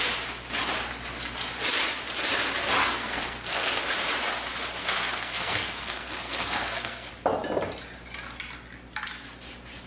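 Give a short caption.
Aerosol spray-paint can hissing in repeated bursts, broken by a few sharp knocks and clatters, with sheets of newspaper rustling.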